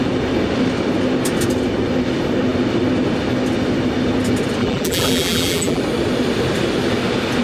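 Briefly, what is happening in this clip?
Nohab diesel locomotive heard from inside its cab while hauling a heavy clinker train: a steady engine drone mixed with the running noise of the wheels on the track.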